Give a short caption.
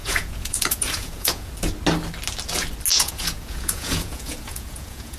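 Hands squeezing and kneading a large lump of clear slime, giving irregular sticky clicks and pops.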